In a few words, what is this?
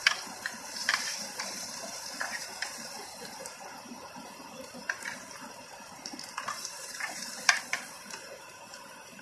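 spoon in pan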